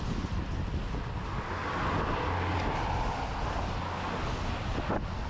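Wind buffeting the microphone with a steady low rumble, while a small motorboat's outboard engine runs as the boat passes and pulls away.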